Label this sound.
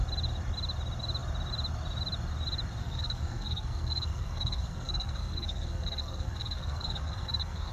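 cricket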